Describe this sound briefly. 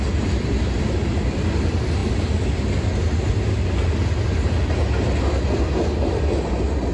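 A heavy mixed freight train's tank cars, covered hoppers and autorack rolling steadily past on the track: a continuous low rumble of steel wheels on rail.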